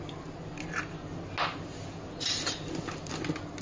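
A raw egg knocked against the rim of a ceramic bowl and broken open: a few short sharp knocks, the strongest about one and a half seconds in and again near two and a half seconds, with lighter clicks around them.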